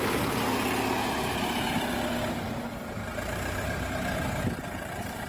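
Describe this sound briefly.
Force Balwan tractor's diesel engine running as it drives slowly, towing a loaded trolley.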